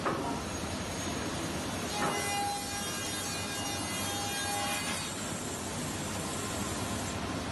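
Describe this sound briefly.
Woodworking finger-joint line machinery running with a dense, steady clatter.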